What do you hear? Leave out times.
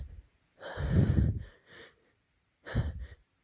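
A person's exaggerated sneeze buildup: a string of short, catching gasps and breaths in irregular bursts.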